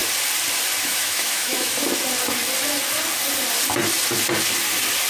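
Zucchini, garlic and flaked salt cod sizzling in a frying pan with a steady hiss while being stirred with a wooden spoon. About four seconds in come two sharp knocks, half a second apart, as the emptied bowl is set down on the glass-ceramic hob.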